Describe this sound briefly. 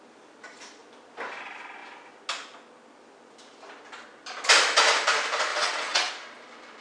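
Oven door of an electric range opening.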